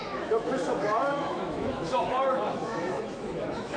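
Indistinct chatter of several people talking over one another close by, with no words standing out.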